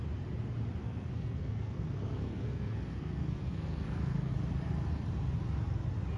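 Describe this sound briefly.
Busy city street traffic: a steady mix of passing motor vehicles with a strong low rumble.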